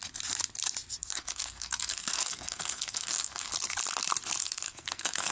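Foil wrapper of a 2000 Topps Season Opener football card pack being torn open and crinkled by hand: a sharp rip, then dense crackling with no pause.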